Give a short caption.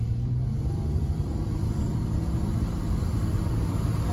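A V6 car accelerating hard from a 45 mph roll, heard from inside the cabin.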